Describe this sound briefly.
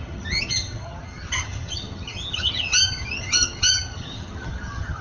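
Several rainbow lorikeets calling.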